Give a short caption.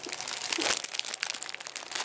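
Small packets of crystal pendants rustling and crackling as they are handled and sorted in the hands, a dense run of quick crackles.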